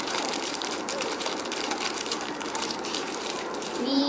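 Thin clear plastic packet crinkling as it is opened by hand: a dense, continuous run of quick crackles.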